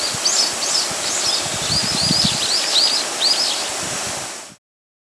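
A small bird calls a quick series of short, high, arching notes over a steady rustle of wind in the bamboo and trees. The sound cuts off abruptly about four seconds in.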